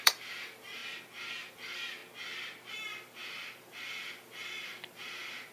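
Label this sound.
parrot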